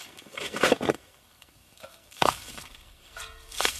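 A pick-mattock striking into stony soil, then a shovel scooping earth and stones: about four sharp strikes with scraping, and a short pause in the middle.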